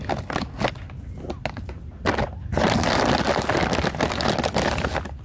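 Crinkling and rustling as millet is handled and scattered by hand, in short bursts at first, then a longer stretch from about two and a half seconds in until near the end.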